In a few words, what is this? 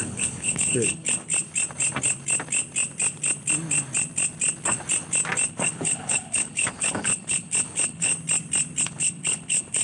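cricket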